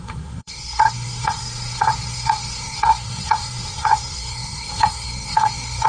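Fujitsu MHK2048AT 2.5-inch hard drive clicking over and over at an even beat, about two clicks a second, over a faint steady whine. The clicks start about half a second in.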